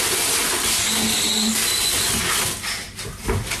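Rustling and light knocks of groceries being handled and put into a kitchen cupboard.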